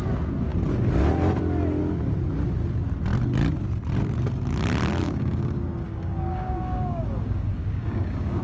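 Many motorcycle engines running together at low speed in a slow procession: a deep, steady rumble with engines revving up and down and a few short surges of throttle.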